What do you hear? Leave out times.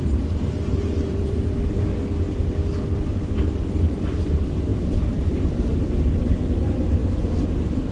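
Steady low rumble of a ship-to-shore container crane's machinery, heard from the operator's cab as the spreader lifts a 40 ft container off a truck chassis.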